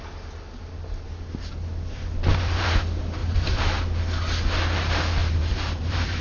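Hands smoothing and rustling an embroidered fabric cloth laid over an ironing board, with one light knock about two and a half seconds in and a steady low hum underneath.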